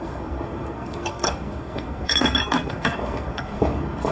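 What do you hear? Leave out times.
Cut-glass tea glasses clinking against each other and against saucers as they are set out, with liquid running from a samovar's tap into a glass.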